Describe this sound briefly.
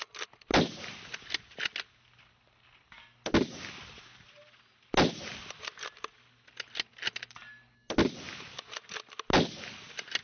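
Two .308 bolt-action rifles, a Ruger Precision Rifle and a Remington 700, firing in turn.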